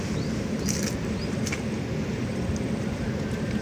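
A steady low rumble with a few faint clicks in the first two seconds.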